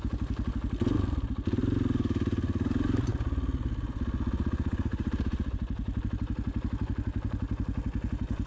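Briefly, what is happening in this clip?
Single-cylinder four-stroke dirt bike engine running at trail speed, the engine note dipping and picking up a few times as the throttle is eased off and opened again.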